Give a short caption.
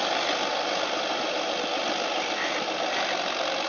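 Swaraj 843 XM tractor's diesel engine running steadily while it pulls a rotavator through flooded paddy mud, slowly getting quieter as it moves off.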